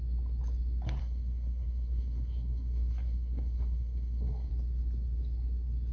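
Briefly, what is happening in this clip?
A person eating rice and shrimp by hand close to the microphone: soft chewing with scattered small sharp mouth clicks and smacks, over a steady low hum.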